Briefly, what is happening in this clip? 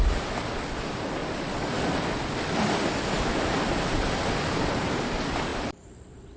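Loud rushing wind and water noise.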